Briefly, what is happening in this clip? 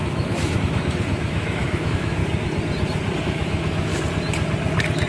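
A steady low motor drone, with a few faint sharp clicks and small high chirps over it.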